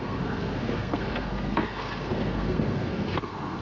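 Tennis ball struck by racquets back and forth in a grass-court rally: three sharp hits about a second and a half apart, over a steady background hiss.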